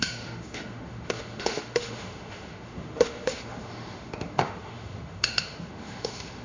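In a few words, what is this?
spoon and bowl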